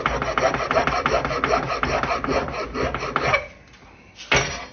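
A flat hand file scraping across the face of a soft cast lead sample in quick, even back-and-forth strokes, filing it smooth. The filing stops about three and a half seconds in, and a single sharp knock follows about a second later.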